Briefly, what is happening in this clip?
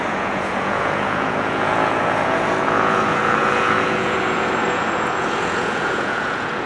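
A passing engine.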